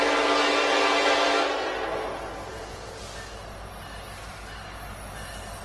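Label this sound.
train horn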